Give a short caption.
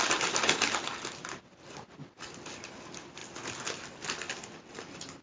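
A bag of Takis Fuego crinkling as it is handled and pulled open.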